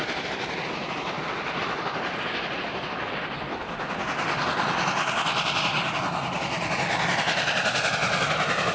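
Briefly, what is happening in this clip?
Two steam locomotives double-heading a passenger train, working hard.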